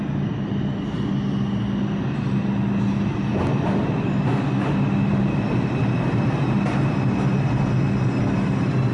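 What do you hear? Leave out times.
NYC subway IRT R142/R142A train running through the station on the track beside the platform.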